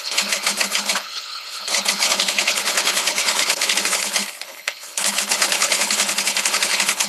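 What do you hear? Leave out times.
Industrial sewing machine stitching through canvas and leather bag parts: rapid, even needle clatter over a steady motor hum.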